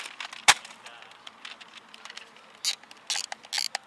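Disposable film camera's plastic shutter clicking, then its film-advance thumbwheel being wound, a run of quick ratcheting clicks in the second half.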